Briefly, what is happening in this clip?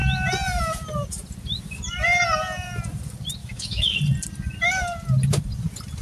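A cat meowing several times.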